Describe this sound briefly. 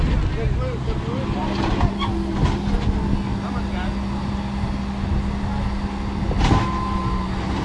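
Compact track loader's engine running steadily as it works, with a few sharp knocks along the way.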